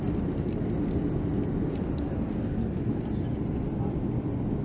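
Steady cabin noise of an Airbus A330-300 in flight: the jet engines and the airflow over the fuselage make an even, low rush heard from a window seat.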